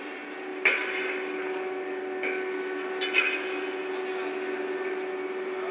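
Steel rail and crane lifting-beam clamps knocking with sharp metallic clanks, a loud one about half a second in and another about three seconds in, as the slung rail is guided down onto stacked rails. Underneath runs a steady machinery hum.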